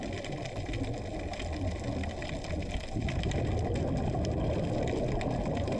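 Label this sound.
scuba bubbles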